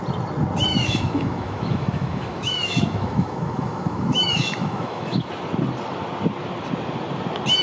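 Blue jay giving four short calls spaced about two seconds apart, calling for its mate.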